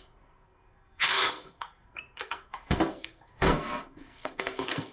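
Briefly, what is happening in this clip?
A rifle handled on a tabletop.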